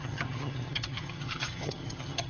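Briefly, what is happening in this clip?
Metal hand tools clinking and tapping on a mower's engine and steel frame: irregular sharp clicks, over a steady low hum.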